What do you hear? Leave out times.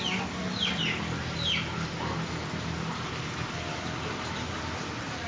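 A bird calling in short, quick chirps that slide downward in pitch.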